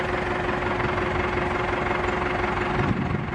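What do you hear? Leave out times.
A diesel truck engine, the motorhome's Ford F-4000, idling steadily with a low clattering rumble and a constant hum.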